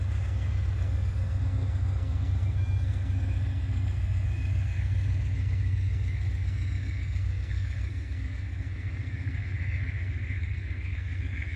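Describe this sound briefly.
Amtrak GE P42DC diesel locomotive passing with its engine running under load.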